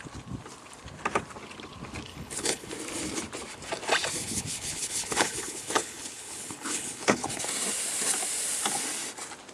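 A polystyrene foam rotor-sail section being handled close to the microphone: irregular knocks and clicks with rubbing, and a longer hissing rub about seven and a half seconds in.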